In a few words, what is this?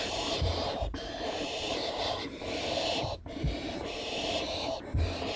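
owl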